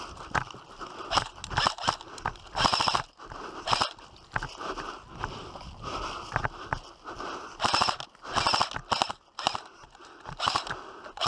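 Footsteps and gear rustling of an airsoft player moving between cover, in irregular noisy bursts with scattered sharp clicks and knocks.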